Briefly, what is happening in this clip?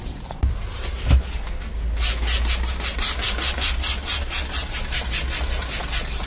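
Rubbing and handling noises on car interior plastic.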